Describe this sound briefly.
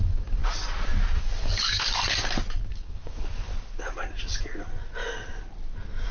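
Muffled sound from a camera held in the water of an ice-fishing hole: heavy low rumble of water moving against the housing.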